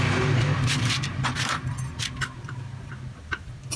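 Scattered sharp clicks and scratches of dry potting mix and roots being worked loose by hand from a bonsai's root ball. A low hum underneath fades out about two seconds in.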